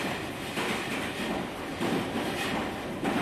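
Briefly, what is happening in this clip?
Meitetsu 5000 series electric train running at speed, heard inside the passenger car: a steady rumble of wheels and running gear with frequent clicks as the wheels cross rail joints. Its running sound is that of the older 1000 series Panorama Super.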